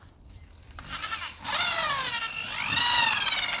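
Electric drill with a paddle mixer churning tile adhesive in a bucket: the motor starts about a second in and whines, its pitch wavering slowly up and down as it works through the thick mix.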